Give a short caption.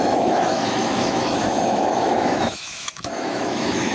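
Handheld gas torch burning with a steady rush of flame, aimed into the hollow of a log to burn out its inside.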